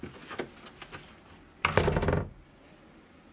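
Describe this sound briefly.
Knocks and thuds on a wooden door.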